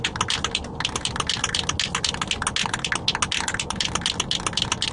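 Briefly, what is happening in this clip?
Aerosol spray can of rust reformer being shaken, its mixing ball rattling in rapid clicks.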